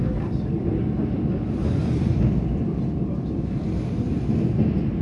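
Steady running rumble of a moving Mugunghwa passenger train, heard from inside the carriage: wheels on the rails and the car's running noise.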